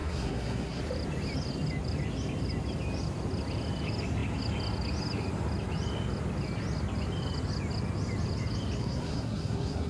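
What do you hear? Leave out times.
Insects chirping in a steady, fast pulsing pattern, with scattered shorter chirps and a low steady rumble underneath.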